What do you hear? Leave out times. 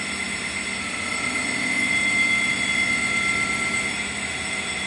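Baker band sawmill's head drive running as the saw head is lowered, a steady mechanical hum with a high whine. It swells slightly.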